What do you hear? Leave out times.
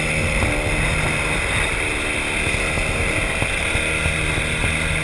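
Outboard motor of an inflatable boat running steadily.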